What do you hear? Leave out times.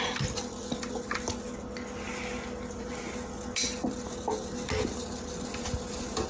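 A steady low hum under a handful of short, sharp clicks and knocks as an aluminium soda can is handled and drunk from.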